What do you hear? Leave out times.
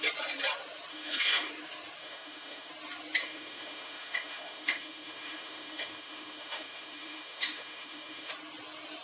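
Wooden rolling pin rolling out an oiled puri on a rolling board.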